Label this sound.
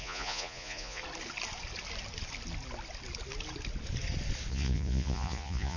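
lake water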